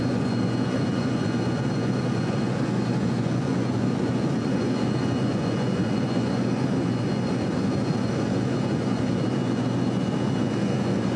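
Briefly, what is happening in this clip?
Steady cabin noise of an Embraer ERJ-135 regional jet climbing out: an even, low rush from its two rear-mounted Rolls-Royce AE 3007 turbofans and the airflow, with a faint high engine whine held at a steady pitch.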